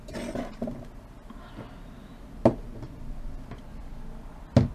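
Items being handled and set down on a workbench: a little rustling, then two sharp knocks about two seconds apart.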